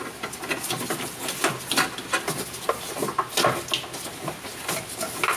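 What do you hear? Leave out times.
Small irregular clicks and taps of metal hardware and a hand tool as a loose wire terminal nut is tightened on a golf cart's forward/reverse switch.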